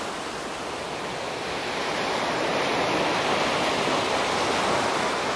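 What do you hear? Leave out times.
Small sea waves breaking and washing up a sandy beach.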